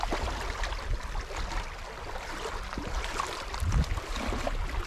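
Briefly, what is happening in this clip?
Small waves lapping and washing over a rocky lakeshore, under a steady low rumble of wind on the microphone.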